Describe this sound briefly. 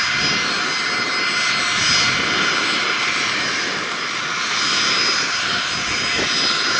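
Gulfstream G450 business jet taxiing at low thrust.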